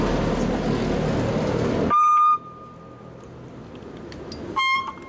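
A steady hiss that cuts off abruptly as a short, high-pitched beep sounds, with a second short beep about two and a half seconds later.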